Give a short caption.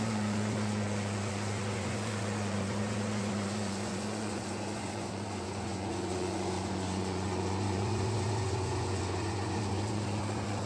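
Tractor-powered farm machine for straw and chaff running steadily at working speed: a continuous engine drone with a low hum, overlaid by the rush of chaff and dust moving through the machine.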